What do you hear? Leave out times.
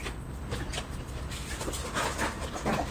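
Eating sounds: chewing, with small clicks and rustles of a fork and plastic take-away trays.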